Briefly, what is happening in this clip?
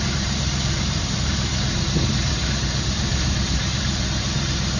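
A 1992 Camaro Z28's small-block V8 cold-starting on a freshly replaced distributor cap, rotor, ignition coil and ignition module.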